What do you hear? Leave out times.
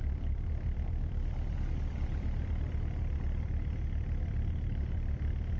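A motor vehicle running steadily, with a constant low engine and road rumble.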